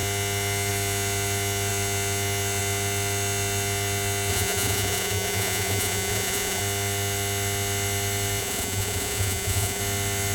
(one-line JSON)
{"title": "Marysienki housing estate, Piatkowo district, Poznan - converter box", "date": "2018-09-15 22:54:00", "description": "small converter box buzzing fiercely. quite interesting that the buzz isn't stable as if it was modulated by some source. (roland r-07 internal mics)", "latitude": "52.46", "longitude": "16.90", "altitude": "102", "timezone": "Europe/Warsaw"}